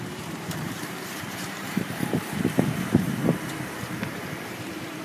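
Street noise heard from a moving bicycle: a steady rush of wind and car traffic, with a few short louder knocks between about one and a half and three and a half seconds in.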